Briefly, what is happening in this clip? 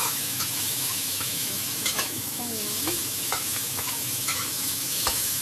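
Pieces of milkfish sizzling as they fry in hot oil in a wok, while a metal spatula stirs and scrapes them, tapping the pan with sharp clicks.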